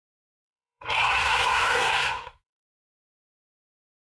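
An elephant trumpets once, about a second in: a loud call of about a second and a half that rises and then falls in pitch, over a low rumble.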